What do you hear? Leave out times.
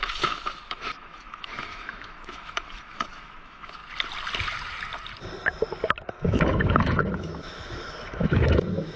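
Underwater sound of a scuba diver breathing through a regulator.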